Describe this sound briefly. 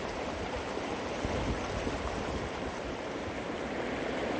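A shallow, fast stream rushing over stones, a steady sound of running water.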